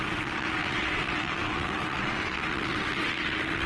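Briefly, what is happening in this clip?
Claas Jaguar 970 forage harvester's MAN V8 engine running steadily under load while it chops maize.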